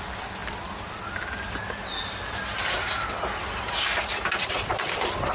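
A distant siren wailing, its pitch rising and falling slowly. A few sharp clicks and rustles come near the end.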